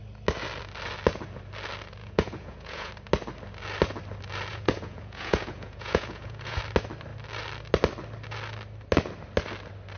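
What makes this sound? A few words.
fireworks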